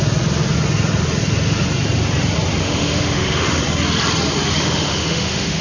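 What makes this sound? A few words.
vehicle engine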